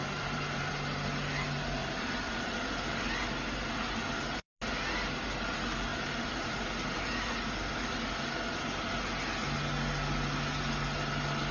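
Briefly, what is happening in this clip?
Samsung robot vacuum running with a loud, steady whir.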